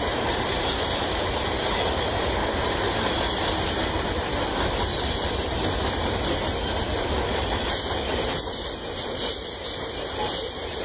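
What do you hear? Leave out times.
CSX mixed freight train's cars rolling steadily past, with wheels clacking over the rail joints.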